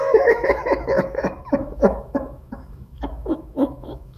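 A man laughing hard, a string of short breathy laughs at about three a second that fade toward the end.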